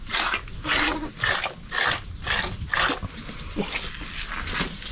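Goat being milked by hand into a metal pail: rhythmic hissing squirts of milk, about two a second, that stop about three seconds in.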